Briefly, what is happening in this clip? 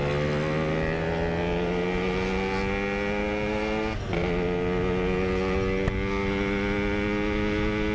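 Yamaha RX-King two-stroke single-cylinder motorcycle engine under way, its pitch climbing steadily as the bike accelerates.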